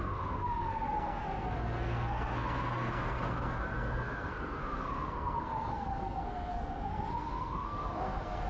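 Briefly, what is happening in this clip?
An emergency vehicle's siren wailing.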